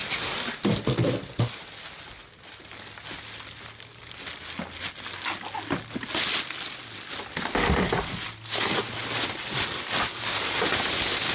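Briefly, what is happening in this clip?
Thin plastic packaging bags crinkling and rustling as wrapped parts are handled and pulled out of a cardboard box, with a few sharp knocks.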